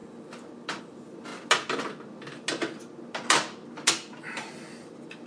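Hard plastic clicks and knocks of a PCIe power cable's 6-pin connector being handled and pushed into a graphics card's power header inside a PC case. About half a dozen irregular clicks, the loudest about three seconds in.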